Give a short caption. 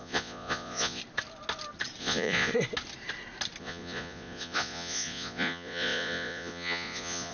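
People talking in Nepali over a meal, with several louder bursts of voice and scattered small clicks and knocks between the words.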